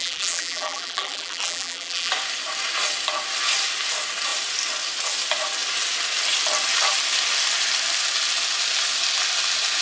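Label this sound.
frying food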